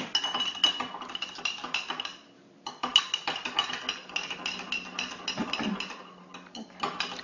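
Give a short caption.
A metal spoon stirring liquid in a drinking glass, clinking rapidly against the glass with a ringing tone.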